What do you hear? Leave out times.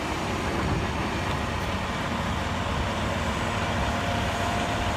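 Diesel engines of heavy demolition equipment, an excavator and dump trucks, running in a steady rumble.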